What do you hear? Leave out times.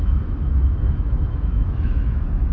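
Steady low rumble of distant city traffic.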